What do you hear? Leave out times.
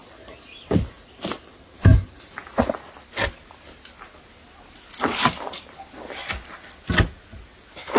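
Split wooden planks knocking and clattering as they are handled and set upright against a log pole, with scattered light thuds and rustling.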